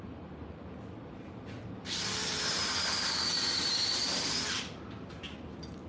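Router mounted under a benchtop router table, switched on and run for about three seconds with a steady high whine, then switched off; a brief test run of the newly installed router.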